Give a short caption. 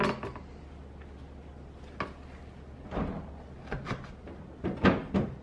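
Chef's knife chopping kimchi on a plastic cutting board.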